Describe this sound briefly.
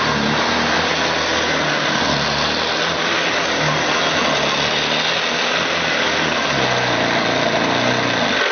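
Hoover Junior 119 upright vacuum cleaner running on carpet, its belt-driven brush roll turning. The sound swells and dips as it is pushed back and forth.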